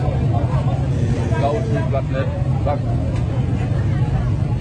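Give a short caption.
Steady low rumble of a running vehicle engine, with scattered voices of people in the street.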